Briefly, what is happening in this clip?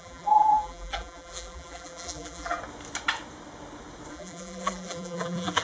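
Budgies picking and chewing at a woven straw toy: scattered soft clicks and rustles of beaks on straw.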